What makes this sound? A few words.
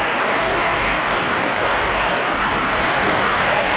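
rain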